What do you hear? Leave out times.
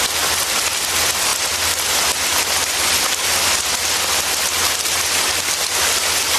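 Heavy rain falling steadily, an even, unbroken hiss of countless drops with no thunder.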